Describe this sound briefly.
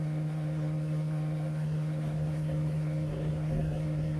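Motorboat engine running steadily at cruising throttle.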